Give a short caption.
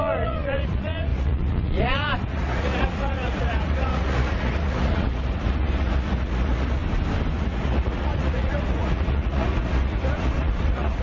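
Steady, loud noise of a jump plane's engine and propeller with wind rushing in through the open jump door.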